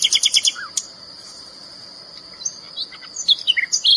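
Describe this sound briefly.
Birds chirping.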